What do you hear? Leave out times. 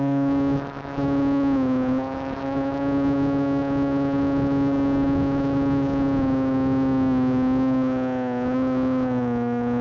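Electric motor and propeller of an RC airplane in flight.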